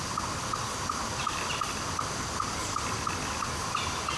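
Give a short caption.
An animal calling without a break.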